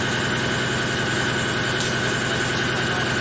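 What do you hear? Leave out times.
CNC lathe with a thread-whirling head running while it mills the thread of a motor worm shaft: a steady machine hum with a constant high whine, and a few faint ticks here and there.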